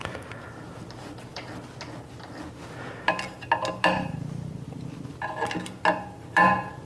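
Hand tools clinking against the lathe's steel servo mounting plate and screws: a few faint ticks, then a handful of sharp, ringing metallic clinks in the second half, the loudest near the end.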